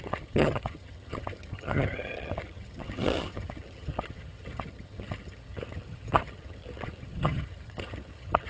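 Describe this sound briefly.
Footsteps crunching on a gravel dirt road at a steady walking pace.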